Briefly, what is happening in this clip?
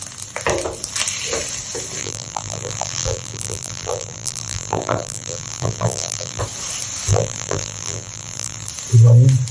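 Fried rice sizzling in a nonstick frying pan while a slotted spatula stirs it, with irregular scrapes and taps against the pan.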